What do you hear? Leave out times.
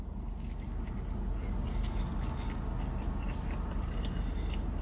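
Close-up biting and chewing of a bacon cheeseburger, with scattered short crackles from the foil wrapper being handled, over a steady low background hum.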